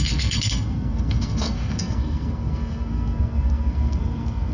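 A quick run of about six light metallic clinks in the first second, then a few scattered clicks: steel axle parts knocking together as they are handled. A steady low rumble runs underneath.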